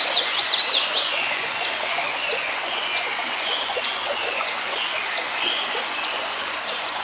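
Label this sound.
stream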